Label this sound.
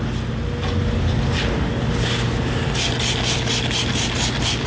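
spray bottle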